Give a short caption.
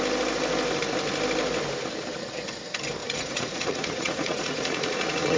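MG Montego Turbo's 2.0-litre four-cylinder turbo engine running with wavering revs, kept alive on fuel squirted in by syringe rather than through its fuel pump.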